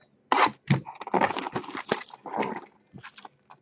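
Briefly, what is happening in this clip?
Clear cellophane shrink-wrap crinkling and tearing as it is peeled off trading-card boxes by hand, in irregular bursts, with cardboard boxes handled in between.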